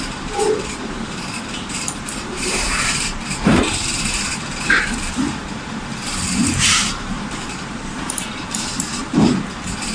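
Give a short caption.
Keys of the GPD Pocket 2's small laptop keyboard being typed: a few scattered faint clicks early on.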